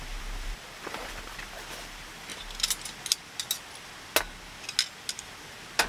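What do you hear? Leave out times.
Irregular metallic clicks and clinks of camping gear being handled: the metal frame of a folding camp table and segmented metal tent poles being fitted together, with a few louder knocks. Under them runs a steady hiss of rain.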